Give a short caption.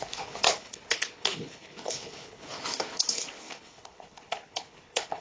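Screwdriver turning out small screws from a video camera's housing, with irregular light clicks and ticks of the tool on the screws and the casing being handled.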